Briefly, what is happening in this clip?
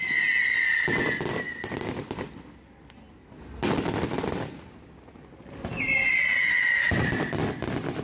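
Fireworks display: aerial shells bursting in a string of loud booms and crackles.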